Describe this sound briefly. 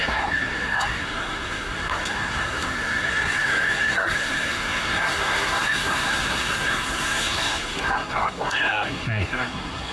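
Zip-line trolley pulleys running along the steel cable.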